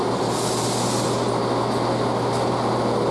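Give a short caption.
Chiltern Railways Class 168 diesel multiple unit with its underfloor diesel engines running, giving a steady low hum.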